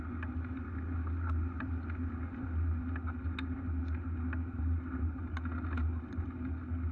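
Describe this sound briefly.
Riding a bicycle along a brick-paved cycle path, heard from a camera on the bike: a steady low rumble with frequent light clicks and rattles as the bike jolts over the paving bricks.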